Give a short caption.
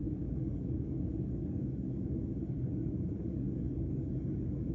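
Steady, loud low rumble of a moving vehicle heard from inside.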